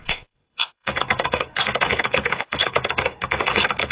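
Laptop keyboard being typed on quickly in a rapid run of key clicks, with two sharper clicks right at the start and two short pauses in the run.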